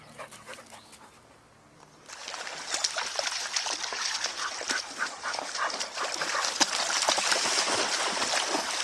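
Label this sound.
dog swimming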